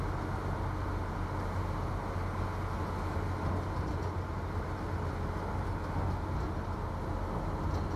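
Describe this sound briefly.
Steady low rumble of a vehicle driving at speed on a highway: engine and tyre road noise.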